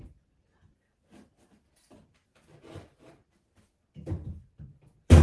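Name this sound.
door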